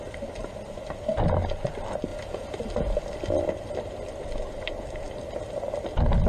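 Underwater sound through an action camera's housing: a muffled water rumble with a faint steady hum and scattered small clicks and crackles, and two dull thumps, about a second in and near the end.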